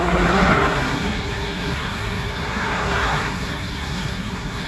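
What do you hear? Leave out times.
TGV high-speed train passing at speed: a swelling rush of wheel and air noise in three surges.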